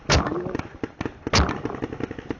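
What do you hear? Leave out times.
Paintball marker firing: four loud, sharp shots at uneven intervals, with fainter clicks and pops between them.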